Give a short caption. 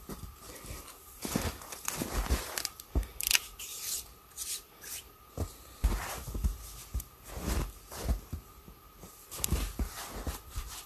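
Small tinder bundle of dry grass and twigs crackling as it catches fire. The crackle comes in irregular bursts of sharp snaps, several times.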